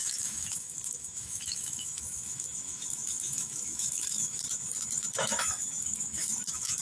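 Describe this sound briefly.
Frying in a small pan over a wood fire.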